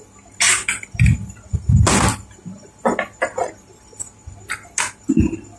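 Scattered clicks and knocks of objects being handled on a workbench, about a dozen short irregular taps with one louder knock a little over one and a half seconds in.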